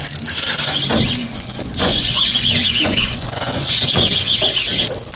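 Spinning reel being cranked to reel in a hooked walleye: a steady high whir from the reel, with a few soft knocks.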